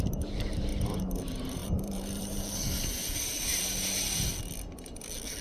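Spinning reel being wound in, its gears whirring steadily as line is retrieved, over a steady low hum that fades out partway through.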